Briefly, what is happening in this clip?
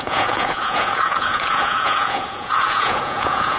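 Snow hissing and scraping under a rider descending a slope of fresh powder, with scattered crunches.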